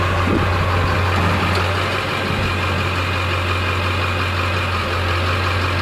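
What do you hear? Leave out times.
An engine idling steadily.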